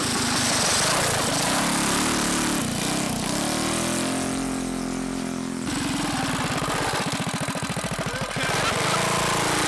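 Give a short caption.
Mega Moto 80 mini bike's small four-stroke single-cylinder engine running hard on a ride, revving up and dropping back again and again as the rider speeds up and brakes. The sound breaks off abruptly and resumes several times.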